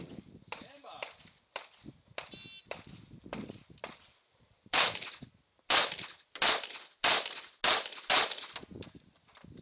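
Handgun fired in a string of shots during a practical shooting stage. A series of quieter cracks comes first, then six loud shots a little over half a second apart in the second half.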